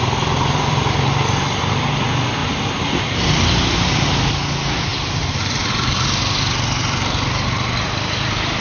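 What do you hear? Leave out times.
Street traffic.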